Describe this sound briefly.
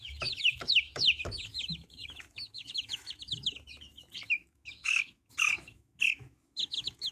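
A group of young chicks peeping.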